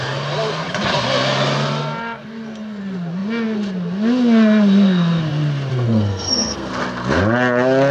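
Rally car engine slowing for a corner, its revs falling with short blips on the downshifts to a low point about six seconds in. It then accelerates hard and loud, revs climbing steeply, with an upshift near the end.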